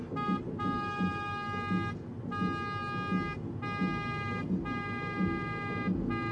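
A car horn honking six times in a row, a short toot followed by five blasts of about a second each on one steady pitch, over a low rumble.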